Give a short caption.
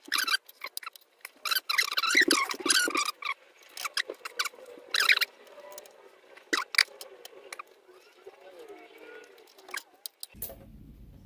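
Hands working the wiring of a small 3D printer, pulling wires and plastic cable sleeving loose.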